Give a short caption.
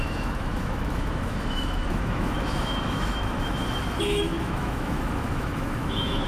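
Vehicle horns honking in short toots, many times over, above the steady noise of a motorcycle riding through road traffic.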